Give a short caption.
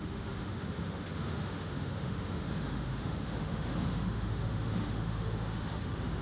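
Small motorboat's engine running steadily under way, with water rushing along the hull and wind on the microphone.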